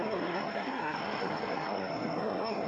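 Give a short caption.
Antonov An-24RV's twin turboprop engines running steadily.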